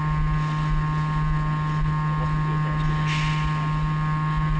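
A steady low hum, even in pitch throughout, with a brief rustle about three seconds in.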